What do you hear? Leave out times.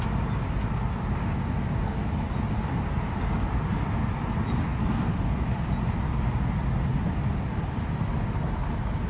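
Diesel engine of heavy earthmoving machinery running steadily, a dense low engine noise without pause.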